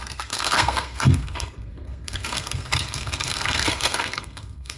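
Cellophane wrapper of a trading-card cello pack crinkling as it is peeled open by hand, loudest in the first second or so, easing off briefly, then crackling again.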